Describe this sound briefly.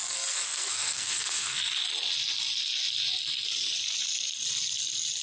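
Marinated fish pieces frying in hot oil in a small iron kadai: a loud, dense sizzle that starts suddenly as the fish drops into the oil and stays steady.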